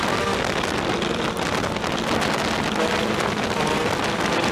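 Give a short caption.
A Ford Focus sport compact race car's four-cylinder engine, heard from inside the cockpit, its revs climbing and falling again and again as it laps.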